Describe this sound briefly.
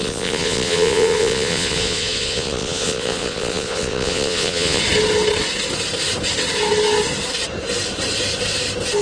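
A wooden hot pot body spinning on a belt-driven wood lathe while a hand-held chisel scrapes and cuts its surface, over the steady running of the electric motor and drive belt.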